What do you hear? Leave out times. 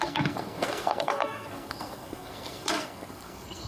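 Chickens clucking in quick runs of short calls, with metal clicks and clacks of a pressure cooker's lid being set on and closed.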